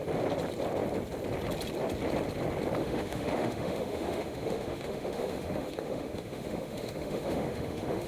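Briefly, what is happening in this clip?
Mountain bike riding down a dry dirt singletrack strewn with leaves.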